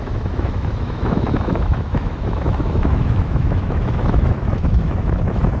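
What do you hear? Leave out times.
Wind buffeting the microphone of a moving car, a gusty low rumble over tyre and road noise.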